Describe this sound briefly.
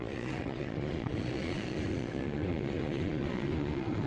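Diesel locomotive 9313 approaching at trackside.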